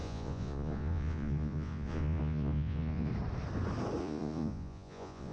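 Wind rushing over a GoPro's microphone during a fast snowboard descent, mixed with the board sliding and carving over groomed snow, easing briefly near the end.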